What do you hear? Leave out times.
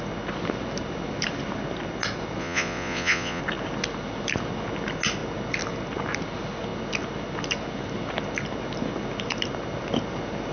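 Close-miked wet mouth sounds from eating by hand: irregular lip smacks and clicks as curry-sauced fingers are licked and sucked clean, with some chewing.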